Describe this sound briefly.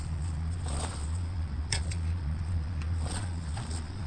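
A steady low hum, with scattered light clicks and taps as a screwdriver is worked against the metal of a Gravely tractor's engine during hand timing.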